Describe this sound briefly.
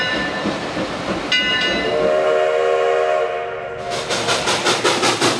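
Steam locomotive.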